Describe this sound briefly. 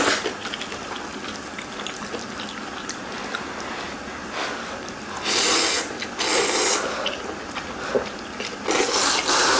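Two people slurping Shin Ramyun instant noodles close to the microphone.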